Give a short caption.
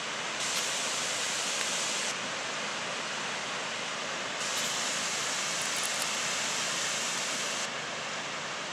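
Waterfall rushing steadily as it drops down a rock face into a plunge pool.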